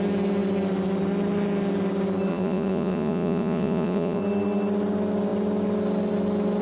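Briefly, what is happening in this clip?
DJI F450 quadcopter's brushless motors and propellers humming steadily in flight, heard through the onboard camera's microphone.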